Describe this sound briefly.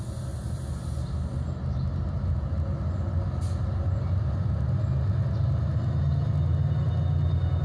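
Class 68 diesel-electric locomotive's Caterpillar V16 diesel idling steadily.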